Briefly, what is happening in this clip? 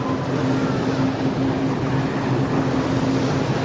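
Large bulk freighter passing close by, its engine a steady low drone over the rush of river water and wind.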